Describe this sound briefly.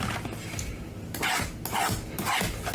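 Plastic trading-card pack wrappers and box wrap being torn open and crinkled by hand, in irregular crackles and short rips, with some cardboard box handling.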